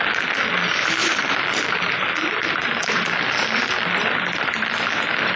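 Steady rain falling, a constant hiss with many small drops ticking on hard surfaces.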